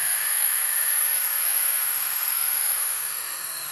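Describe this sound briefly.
Dremel MultiPro 395 variable-speed rotary tool running with no bit fitted.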